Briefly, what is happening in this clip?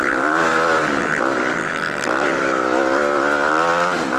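Motocross bike engine heard up close from a camera on the bike, revving up and falling back again and again as the rider works through the gears around a dirt track.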